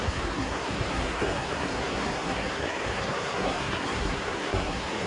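Steady rushing of flowing stream water.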